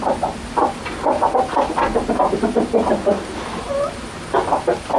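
Chickens clucking: a quick run of short, pitched clucks for about three seconds, a lull, then a few more clucks near the end.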